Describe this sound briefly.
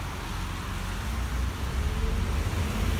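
Double-decker bus engine and running noise heard from the upper deck while the bus moves, a steady low rumble cut into several short clips.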